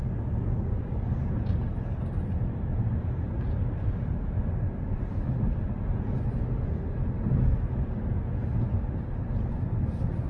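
Steady road and engine noise of a car cruising at highway speed, heard from inside the cabin: an even low rumble that holds level throughout.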